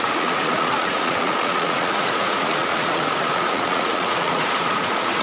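Shallow mountain river rushing and churning over boulders close by, a steady rush of water. A thin, steady high tone runs underneath.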